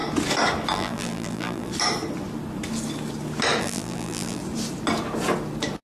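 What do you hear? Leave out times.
Hard objects clinking and knocking, about ten sharp irregular clinks, over a steady low hum.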